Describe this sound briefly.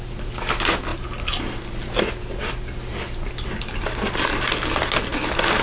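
Britannia Little Hearts, crisp sugar-sprinkled puff-pastry biscuits, being bitten and chewed. The crunches come irregularly, in crisp clusters.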